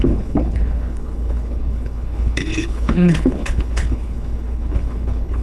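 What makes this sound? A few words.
fork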